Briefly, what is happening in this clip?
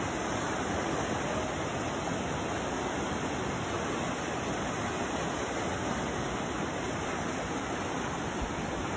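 Steady rush of white water from a glacial mountain river pouring through a narrow rock canyon.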